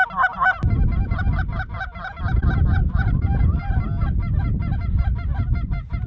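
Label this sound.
geese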